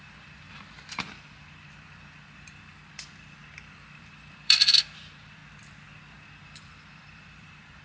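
A steady low hum with a few light ticks, a sharp click about a second in, and a brief ringing metallic clatter about four and a half seconds in, the loudest thing heard.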